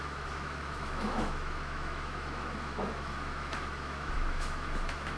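Steady low hum of room noise with a few faint knocks.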